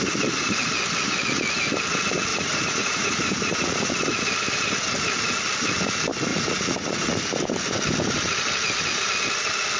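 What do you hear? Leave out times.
Radio-controlled crawler's motor and gearbox whining.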